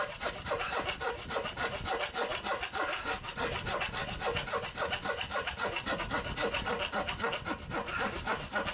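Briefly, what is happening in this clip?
Handsaw cutting across a softwood board.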